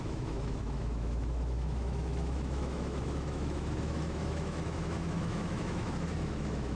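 Engine and road noise of a moving police vehicle, heard from inside its cab: a steady low drone.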